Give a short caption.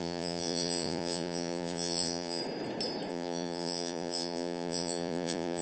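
Metal wind chimes tinkling in a strong wind: short high ringing notes come and go over a steady rush of wind, with scattered sharp ticks.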